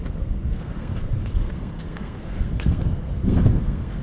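Wind buffeting the microphone: a low, uneven rumble that swells near the end.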